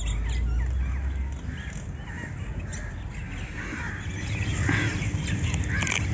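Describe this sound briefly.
Birds calling in short, scattered calls.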